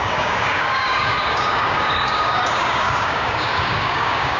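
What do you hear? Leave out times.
Volleyball rally: the ball is hit and strikes the hard court floor, over a steady din of voices and other games in a large hall.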